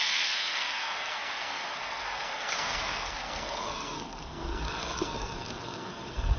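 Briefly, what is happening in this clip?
Sauce hitting a hot non-stick frying pan of meat-wrapped rice balls: a sudden loud sizzle that slowly dies down to a steady bubbling hiss.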